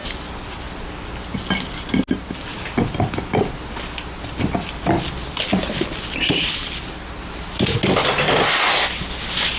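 Aluminium crankcase halves of a home-built four-cylinder engine clinking and knocking as the upper half is set onto the lower half over the crankshaft. A series of short metallic knocks starts about two seconds in, with two scraping slides of metal on metal, the longer one near the end.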